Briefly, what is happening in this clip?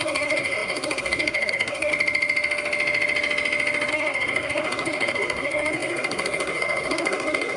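Vertical milling machine's cutter decking the cast-iron head surface of a 1927 Chevy engine block, running with a steady high-pitched whine over the cutting noise.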